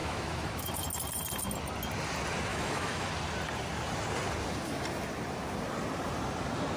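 Steady wash of ocean surf and wind, with a brief high metallic jingling about half a second in.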